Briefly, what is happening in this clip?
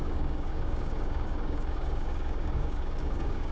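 Boat engine running at slow speed, a steady low rumble.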